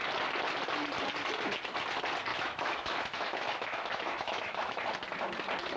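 Audience applauding: steady, dense clapping from many hands.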